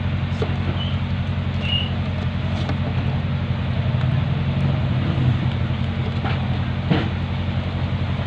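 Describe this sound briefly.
A steady low motor hum runs throughout. Over it come a few sharp knocks and rustles from a young monkey rummaging in a nylon backpack.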